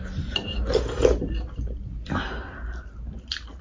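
Eating at the table: soup slurped from a spoon, a hissing sip about two seconds in, amid a few sharp clicks of metal spoons on plates and bowls.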